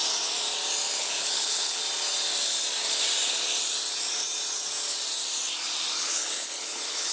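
Pressure washer running through a wheeled four-jet undercarriage sprayer rolled under a car: a steady hiss of water jets spraying the underbody over the pressure washer's steady hum, washing road salt and grime off.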